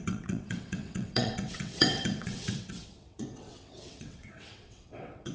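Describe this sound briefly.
Metal spoon beating eggs in a bowl.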